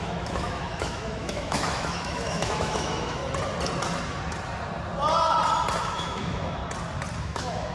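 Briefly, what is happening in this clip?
Badminton rally in a large sports hall: sharp, irregular pops of rackets striking the shuttlecock and players' footsteps on the wooden court, echoing in the hall, with voices in the background.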